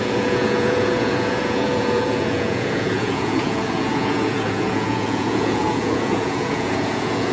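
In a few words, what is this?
vacuum cleaner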